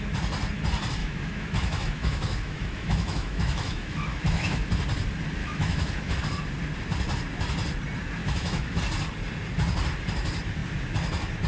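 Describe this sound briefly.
Freight train of open-top wagons rolling past close by: a steady rumble of wheels on the rails with a continuous clickety-clack as the wheels cross the rail joints.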